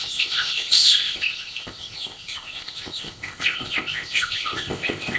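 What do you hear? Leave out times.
A crowded flock of young Burmese (ayam birma) chickens, about two months old, cheeping continuously with shrill, overlapping peeps, a few louder calls standing out now and then.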